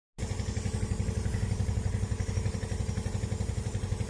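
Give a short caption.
An engine running steadily, a constant low hum made of several steady tones.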